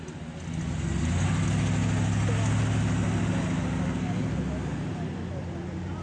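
A car driving past close by on the street, its engine and tyre noise swelling about half a second in, loudest around one and a half to two and a half seconds in, then fading away.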